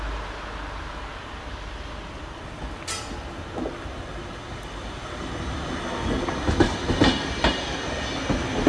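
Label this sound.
train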